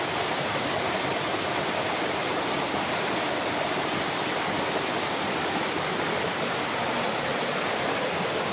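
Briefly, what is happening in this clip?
Waterfall pouring and splashing over rock right at the microphone: a loud, steady rush of water.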